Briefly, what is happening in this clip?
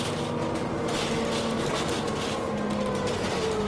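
Alexander Dennis Enviro400 double-decker bus heard from inside the passenger saloon: the diesel engine eases off and slows.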